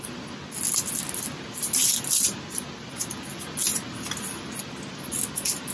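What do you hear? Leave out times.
Sterile serological pipette's plastic-and-paper wrapper crinkling and tearing as it is peeled open, with a few short crinkles and clicks as the pipette is pushed into a pipette controller.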